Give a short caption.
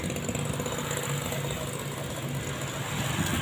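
Wind rumbling on the microphone of a moving rider, over a low steady motor hum.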